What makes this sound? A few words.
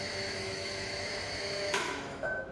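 coffee grinder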